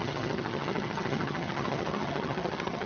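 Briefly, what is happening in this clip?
Firefighting helicopter flying overhead, its rotor and engine running steadily under crowd voices.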